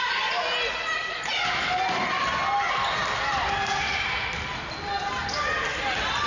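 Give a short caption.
Basketball being dribbled on a hardwood gym floor, with players' and spectators' voices and shouts mixing and echoing in the gym.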